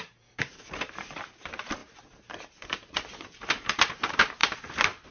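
A tan paper envelope rustling and crinkling as it is handled, in quick irregular crackles that grow busier in the second half.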